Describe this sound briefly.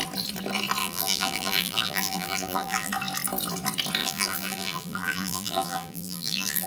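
Water dripping and trickling steadily, a nature water-sound recording, with many small drips throughout.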